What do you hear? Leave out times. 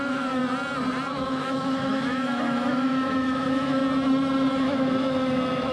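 Several radio-controlled racing boats' small engines running at high revs together, their overlapping whines rising and falling in pitch as the boats speed around the course and pass one another.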